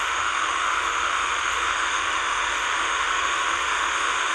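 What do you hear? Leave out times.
A loud, steady hiss that does not change.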